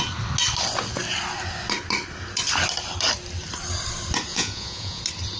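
A metal spatula stirring marinated chicken pieces in a large metal wok, clanking and scraping against the pan in about a dozen sharp knocks at irregular intervals, over a faint sizzle of frying.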